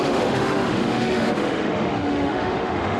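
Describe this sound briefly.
A pack of race cars running at speed around an oval. The engines rise and fall in pitch and loudness as cars sweep past, with several louder passes.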